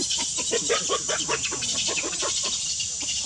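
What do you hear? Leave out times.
Chickens clucking in short, quickly repeated calls over a steady high insect drone.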